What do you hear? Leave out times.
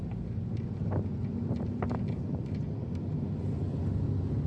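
Minivan on the road.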